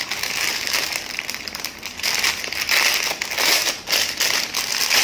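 Clear plastic wrapping crinkling in irregular bursts as it is pulled open by hand.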